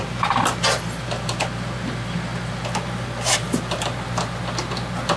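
Scattered light clicks and taps of hands working on parts inside a desktop PC case while taking out the graphics card, over a steady low hum.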